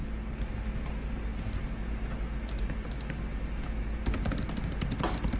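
Typing on a computer keyboard: a few scattered keystrokes, then a fast run of typing from about three and a half seconds in.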